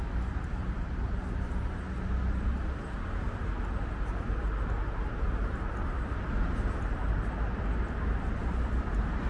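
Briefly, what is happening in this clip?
Steady city street ambience of passing road traffic, with a constant low rumble.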